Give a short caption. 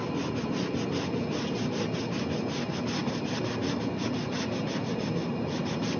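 Small flat paintbrush stroking and dabbing thick paint onto canvas.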